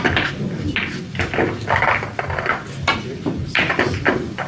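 Snooker break-off: the cue tip strikes the cue ball, then the cue ball hits the pack of reds with sharp clicks of ball on ball, the loudest clack about three and a half seconds in.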